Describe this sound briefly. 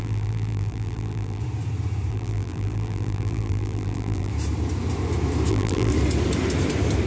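Diesel locomotive of an arriving passenger train rumbling as it draws alongside the platform.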